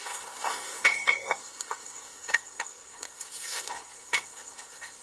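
Light metallic clicks and clinks as a new exhaust VVT cam phaser is handled and fitted onto the end of a bare camshaft, metal on metal. Two short ringing pings come about half a second in, then scattered single clicks.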